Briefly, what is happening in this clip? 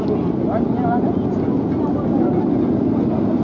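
Steady droning hum of a large Balinese kite's guangan, the bowed hummer strung above its top spar, its pitch wavering slowly as the wind changes.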